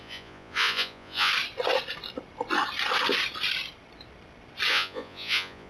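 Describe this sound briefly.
An American black bear moving through dry brush.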